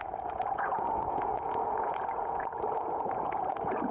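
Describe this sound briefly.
Underwater ambience heard through a camera's waterproof housing: a steady, muffled rush of water with many small clicks scattered throughout.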